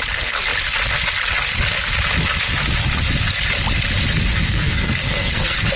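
Tilapia frying in a hot pan: a steady sizzle of hot oil, with an uneven low rumble underneath.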